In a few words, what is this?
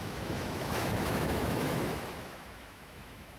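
waves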